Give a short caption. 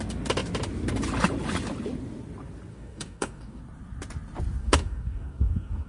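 Close handling noise of fishing tackle and paste bait.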